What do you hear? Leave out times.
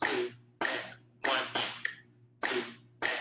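Snare drum played with sticks: a steady run of sharp strokes in sixteenth- and eighth-note rhythms, grouped into short phrases with brief gaps, working through a check pattern alternating with written rhythm lines.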